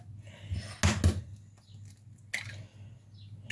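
An egg knocked sharply twice against the rim of a bowl to crack it, with lighter clicks and knocks of shell and bowl before and after.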